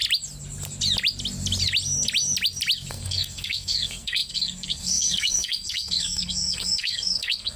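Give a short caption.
Bar-winged prinia (ciblek) calling repeatedly: quick runs of sharp, high chirps coming in bursts, one after another.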